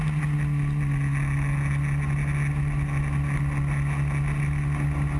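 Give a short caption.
Racing kart engine running hard at high revs, heard from onboard.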